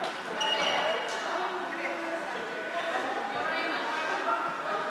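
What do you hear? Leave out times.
Indistinct voices echoing around a large sports hall, with a few short high squeaks of shoes on the court floor.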